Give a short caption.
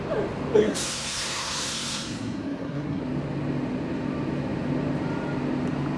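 Stockholm metro C14 car standing at a platform with its doors open, the car's equipment giving a steady low hum.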